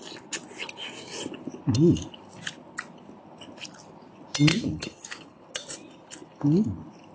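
A metal spoon clicking and scraping on a plate while rice is eaten and chewed, with three brief vocal noises from the eater.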